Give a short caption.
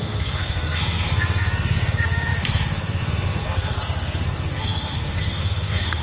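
A steady, high-pitched insect chorus drones continuously, over a low steady hum. Faint short chirps come in now and then.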